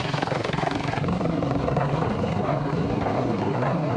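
Motorcycle engine running steadily with a fast pulsing beat as the bike rides along a dirt track, getting a little louder about a second in.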